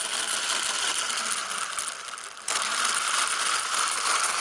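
24-volt electric lawn mower motor on a moped converted from gas, running flat out on its on/off relay switch and spinning the V-belt drive and rear pulley: a dense, fast clatter of ticks over a hiss, a little louder just past halfway.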